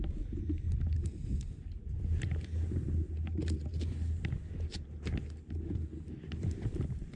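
Steady low rumble with scattered knocks and rustles, as a body-worn camera is jostled while its wearer moves about on concrete.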